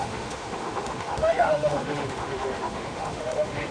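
A person's voice, brief and indistinct, about one and a half seconds in, over steady outdoor street background noise.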